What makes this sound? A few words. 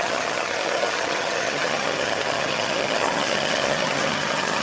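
truck engine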